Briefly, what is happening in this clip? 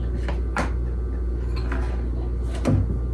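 Kitchen bowls being handled over a steady low hum.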